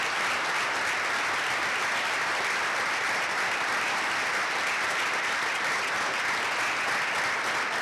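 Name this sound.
audience applause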